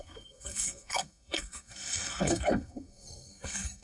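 Sharp plastic clicks and knocks from lead-acid battery cell caps being pried off with a flathead screwdriver and handled, about five separate clicks spread roughly a second apart, the loudest near the end.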